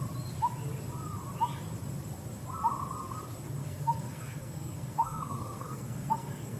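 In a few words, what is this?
animal calls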